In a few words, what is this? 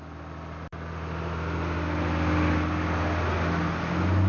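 fire engine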